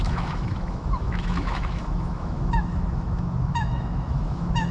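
Waterfowl honking: short calls repeated about once a second, starting about two and a half seconds in.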